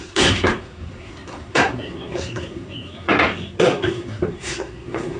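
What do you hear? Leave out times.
Dishes and kitchenware being handled on a kitchen counter: a string of irregular knocks and clinks, some ringing briefly.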